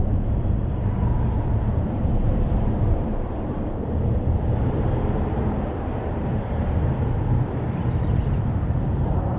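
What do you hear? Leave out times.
Steady low rumble of road traffic on the bridge overhead.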